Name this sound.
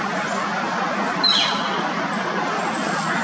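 outdoor ambience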